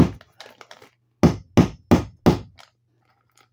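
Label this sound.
hammer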